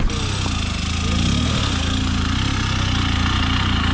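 Enduro dirt bike engine running at low revs, starting abruptly just after the beginning and growing steadily louder as the bike approaches.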